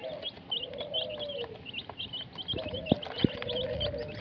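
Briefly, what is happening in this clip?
A flock of young chicks peeping rapidly and continuously, high-pitched, with scattered sharp pecking clicks as they feed from a plastic feeder.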